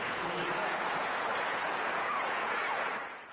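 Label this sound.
applause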